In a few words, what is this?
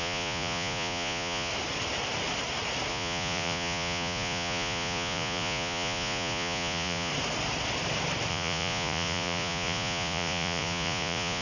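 ambience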